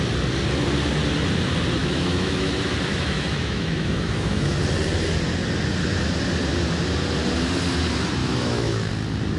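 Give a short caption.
A pack of 450cc single-cylinder four-stroke flat-track motorcycles racing on an indoor dirt track, engines revving up and down as the bikes pass through the turn, echoing in the large hall.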